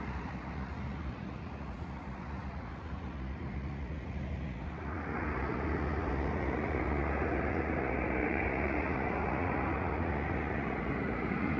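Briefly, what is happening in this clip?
Airbus A320neo jet airliner passing low overhead on final approach.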